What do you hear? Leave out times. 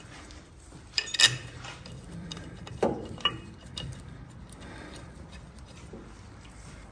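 Small metal parts clinking and scraping as bolts are fitted by hand into a steel mounting bracket.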